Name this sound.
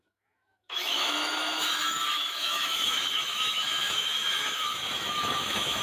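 circular saw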